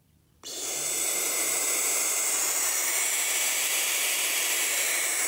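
Barn owl nestlings hissing: one long, steady, raspy hiss that starts about half a second in.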